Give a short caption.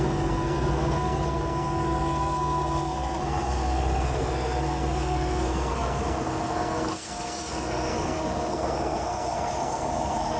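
Norfolk Southern intermodal freight train approaching: a steady drone from the locomotives grows louder.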